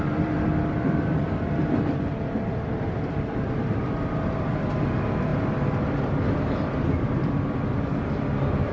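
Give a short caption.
Inside a JR 117 series electric multiple unit running at speed: a strong rumble of wheels and running gear.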